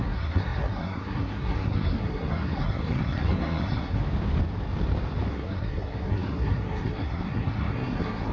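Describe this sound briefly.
Bajaj Pulsar NS125's single-cylinder engine running at steady road speed, mixed with heavy wind noise buffeting the bike-mounted camera microphone.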